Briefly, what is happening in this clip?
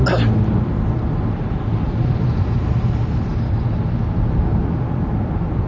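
Steady low rumbling background noise.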